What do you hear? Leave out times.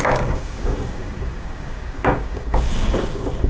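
Small hand tools and wooden model parts handled on a hobby workbench: a few sharp clicks and taps.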